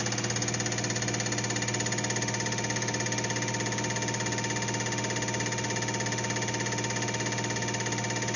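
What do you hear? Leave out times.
Dayel common-rail injector test bench running a steady injector test: its motor-driven high-pressure pump gives an even, unchanging hum with several steady tones.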